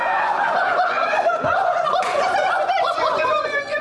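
Many people laughing at once, a live theatre audience together with the performers on stage, in steady sustained laughter with many voices overlapping.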